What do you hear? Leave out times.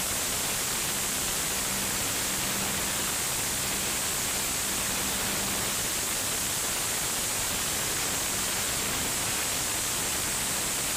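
Mobile pneumatic grain conveyor running: a loud, steady rush of air from its blower as grain is sucked up the hose and blown through the pipe, a constant high hiss.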